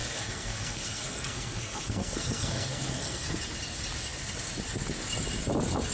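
Car engine running at low speed as a classic car rolls slowly past, a steady low hum over constant street noise, with a couple of louder bursts about five and a half seconds in.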